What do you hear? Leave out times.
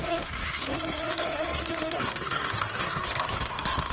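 Electric snowmobile's e-bike hub motor whining as it drives.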